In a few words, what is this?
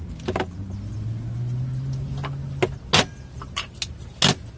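wood blocks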